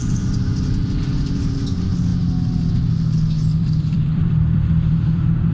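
Hino AK1J bus's diesel engine running steadily on the move, heard from inside the cab with road rumble; its low hum becomes steadier and stronger about two seconds in.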